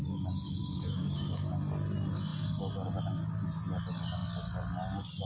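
Steady, high-pitched chorus of insects, crickets or similar, trilling without a break over a low, even hum.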